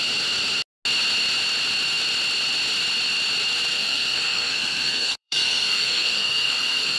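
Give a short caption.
F-15C Eagle's twin turbofan engines idling on the ramp: a steady high whine at two pitches over a rushing noise, broken by a few brief dropouts.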